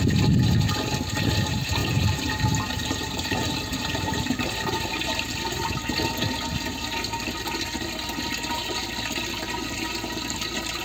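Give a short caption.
Water from a small 24 V DC pump's hose pouring steadily into a plastic jerry can, a continuous splashing fill.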